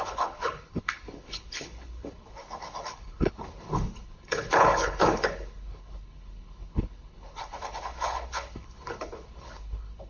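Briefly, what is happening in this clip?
A steel square and rule knocking and sliding on a wooden bed rail, with a ballpoint pen scratching along the edge to mark cut lines.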